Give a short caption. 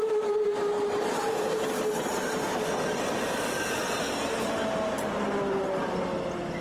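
Amtrak Piedmont passenger train passing at speed.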